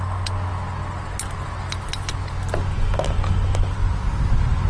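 A few light metallic clicks and taps as a pick and small screwdriver work at a carburetor's float and float pin, over a steady low hum; a low rumble builds after about three seconds.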